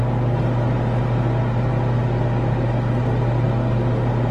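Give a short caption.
A steady low mechanical hum that stays the same throughout, with no other sounds over it.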